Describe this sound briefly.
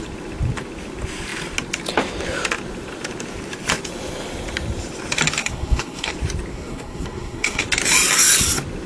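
A 50-inch Taurus tripod being handled as its centre column is raised to full extension: scattered clicks and knocks of its locks and legs.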